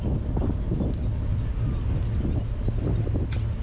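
Wind buffeting the microphone of a camera riding on a moving bicycle: a steady, loud low rumble with a few faint ticks over it.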